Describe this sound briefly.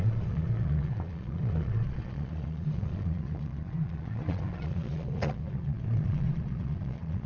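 An off-road 4x4's engine running steadily at low speed on a rough track, with a few short knocks.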